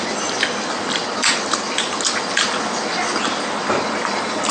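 Mussel and clam shells clicking against each other and a stainless steel bowl as they are picked out by hand, with soft chewing. About half a dozen sharp clicks, the loudest about one and a half seconds in.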